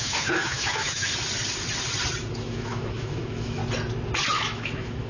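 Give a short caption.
Kitchen faucet running into a sink while a stainless steel pot is rinsed and scrubbed with a sponge.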